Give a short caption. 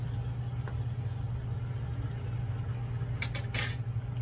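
Chicken pieces browning in a nonstick wok with a low sizzle, a spatula turning them, over a steady low hum.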